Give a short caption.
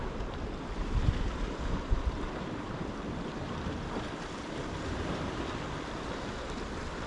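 Wind on the microphone and the sea washing against the rocks run throughout.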